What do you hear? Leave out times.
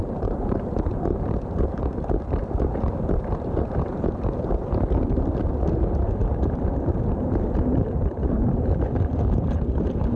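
Motorised LEGO BR 01 steam locomotive model running on plastic LEGO track, heard up close from on board: a steady rumble of the electric train motor with a dense rattle of plastic wheels over the track.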